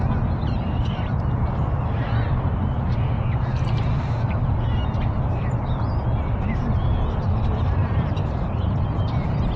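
Tropical forest ambience: scattered short bird chirps and calls over a steady low rumble.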